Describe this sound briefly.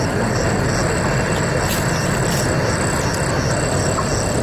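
Insects chirping in a forest chorus.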